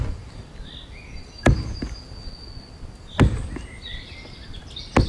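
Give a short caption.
Fiskars X7 XS hatchet chopping into a small standing tree trunk.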